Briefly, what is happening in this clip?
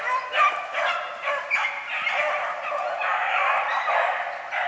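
Pack of beagles baying while running a rabbit, with many overlapping yelping cries.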